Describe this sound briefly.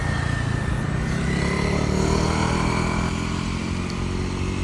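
Motor vehicle engines running nearby, a steady low rumble.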